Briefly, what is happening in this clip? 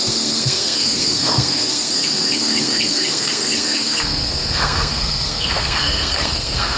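Outdoor woodland ambience of high-pitched insects droning steadily, with scattered bird chirps.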